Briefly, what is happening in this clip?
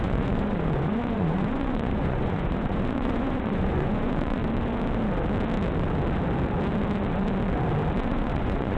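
Cobra Gold Edition brushless motors and propellers of an FPV quadcopter in flight: a constant loud buzz and rush whose pitch rises and falls as the throttle changes.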